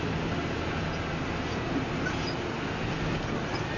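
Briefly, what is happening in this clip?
Valtra T190 tractor engine running steadily under load with its Kuhn disc mowers cutting grass, heard from inside the cab as an even hum and rumble.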